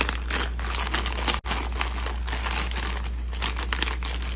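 Plastic zip-top bag crinkling steadily as it is handled and squeezed to mix seasoning into raw chicken feet, with a momentary dropout about one and a half seconds in.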